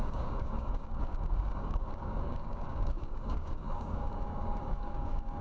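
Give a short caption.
Interior ride noise of a Scania CityWide Euro 6 city bus with a ZF automatic gearbox on the move: a steady low engine and road rumble with frequent small rattles and knocks from the body and fittings.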